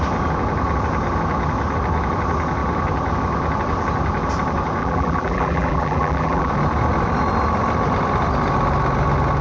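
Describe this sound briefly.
KiHa 66 diesel railcar under way: a steady engine drone mixed with wheel and rail noise, getting gradually louder through the stretch.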